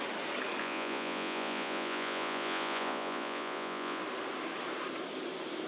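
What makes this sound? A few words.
insect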